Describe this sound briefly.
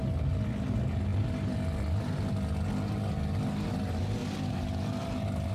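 A loud car engine running and revving.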